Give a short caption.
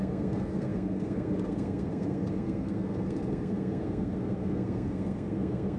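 Steady cabin noise of an Airbus A320-216 on approach, heard from inside by the window: the CFM56 engines running and the rush of air past the fuselage, with a steady low hum under it.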